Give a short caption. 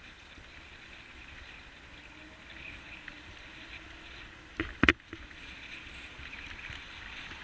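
Wind rumble and hiss on a bicycle-mounted action camera while riding.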